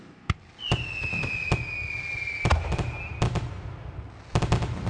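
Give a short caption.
Fireworks display: a rapid string of bangs and crackles from bursting shells.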